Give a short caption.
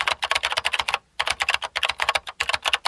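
Rapid clicking of keys being typed on a keyboard.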